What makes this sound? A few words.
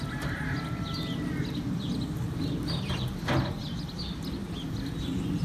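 rooster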